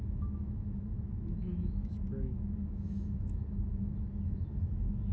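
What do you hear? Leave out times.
Steady low rumble of a car driving slowly along a road, heard from inside the car, with short high bird chirps scattered over it from singing northern mockingbirds.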